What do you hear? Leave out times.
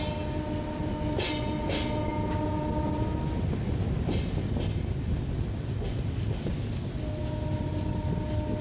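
Indian Railways WAP-1 electric locomotive's horn sounding in repeated long blasts, each a chord of several tones. Beneath them is the steady rumble and clatter of the passenger coaches' wheels on the rails.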